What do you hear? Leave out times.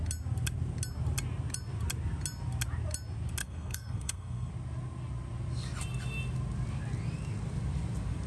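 Zippo lighter lid clicked open and shut over and over.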